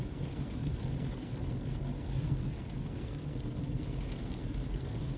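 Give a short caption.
Steady road noise inside a moving car's cabin on a rain-wet road: a low, even rumble of engine and tyres with a fainter hiss over it.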